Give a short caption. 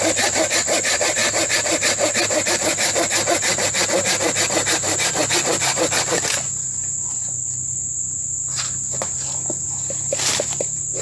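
Folding hand saw cutting through a thin branch in quick, even back-and-forth strokes.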